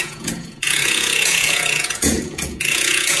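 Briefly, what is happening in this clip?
SRAM Eagle 12-speed mountain bike drivetrain turned over by hand on a stand: the chain runs over the cassette and through the new rear derailleur's pulleys, with clicks as it shifts up and down the cogs.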